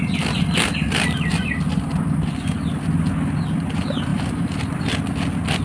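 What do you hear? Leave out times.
Scattered light clicks and rustles as a bunch of fresh green leaves is swept over a wire grill grate above a wood fire, with a few faint bird chirps over a low steady hum.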